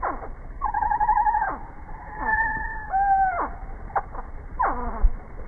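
Hummingbird calls slowed down with the slow-motion video, so they come out as low, drawn-out whines. There are many steep downward swoops and a few held, wavering notes, one after another and sometimes overlapping.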